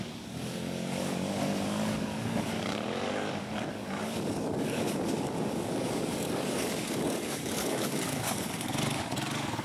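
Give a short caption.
ATV engines revving up and down repeatedly as quads climb and ride a steep dirt and snow hill, the pitch rising and falling with each throttle burst.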